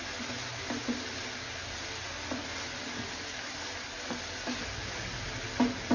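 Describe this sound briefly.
Corn kernels sizzling steadily in a hot frying pan.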